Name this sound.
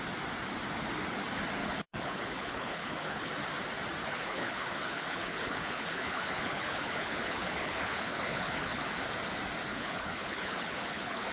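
ocean waves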